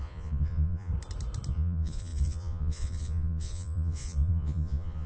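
Front drag of a KastKing Centron 4000 spinning reel clicking as it is worked by hand, in about five short runs of rapid ratcheting ticks.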